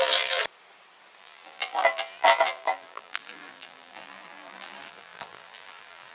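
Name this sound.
water pouring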